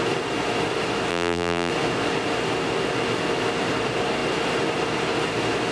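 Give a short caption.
Stationary thickness planer running steadily with a constant hum.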